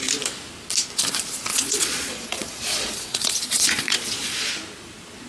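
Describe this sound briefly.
Baseball trading cards handled and laid onto stacks on a table.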